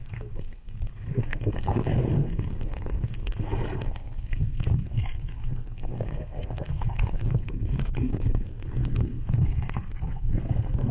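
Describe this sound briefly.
Seawater sloshing and gurgling around a camera microphone held underwater: a loud, muffled, uneven churning, deep-toned, with irregular surges.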